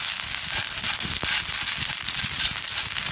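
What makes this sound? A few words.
frying pan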